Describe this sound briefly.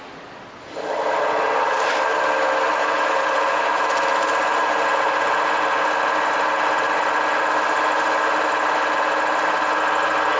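A few soft handling clicks.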